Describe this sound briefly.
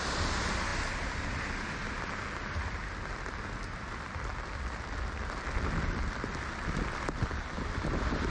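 Rainy city street ambience.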